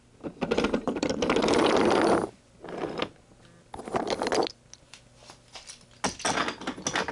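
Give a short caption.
Handling noise: several bursts of rustling and scraping.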